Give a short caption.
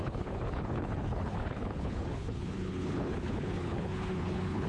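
Yamaha EX Sport WaveRunner's 1049 cc three-cylinder four-stroke TR-1 engine running under way, with wind buffeting the microphone and water rushing past the hull.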